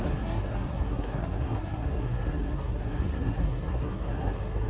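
Guangzhou Metro train running: a steady, loud rumble with a faint, high, even whine above it.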